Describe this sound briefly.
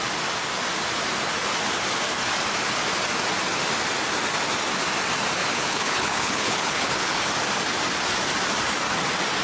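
Heavy hailstorm: hail and rain pelting down in a dense, steady rush of noise.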